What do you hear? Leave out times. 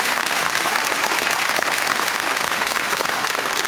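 Audience applauding.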